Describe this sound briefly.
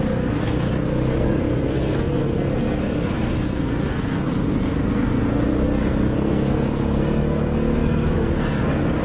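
Dirt bike engine running under way at a fairly steady speed.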